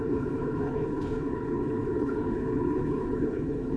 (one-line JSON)
{"title": "ferry, corridor air condition", "description": "recorded on night ferry travemuende - trelleborg, july 19 to 20, 2008.", "latitude": "54.02", "longitude": "10.95", "timezone": "GMT+1"}